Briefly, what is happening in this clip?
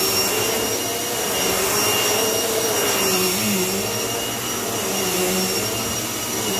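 Eureka The Boss upright vacuum cleaner, with a freshly replaced belt and brushroll, running on carpet: a very loud rush of air under a steady high whine.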